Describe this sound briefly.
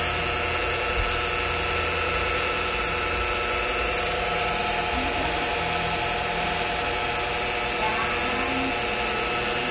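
Steady whir and hum of a running electric stand fan, even and unbroken.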